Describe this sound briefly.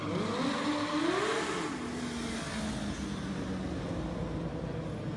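Sport bike engine revved up and down over and over.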